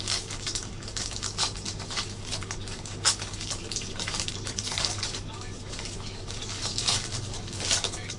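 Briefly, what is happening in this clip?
A 2018 Panini Spectra Football hobby pack's wrapper being flexed and torn open, with irregular crinkles and sharp crackles.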